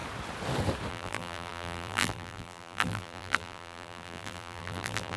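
Dry wood and twigs cracking and snapping in irregular sharp clicks, loudest about two seconds in and again with a quick cluster near the end, over a steady hiss of rain.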